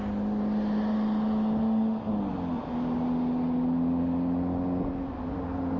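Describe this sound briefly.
Suzuki Ignis Sport's 1.5-litre four-cylinder engine heard through its stainless-steel cat-back exhaust while driving.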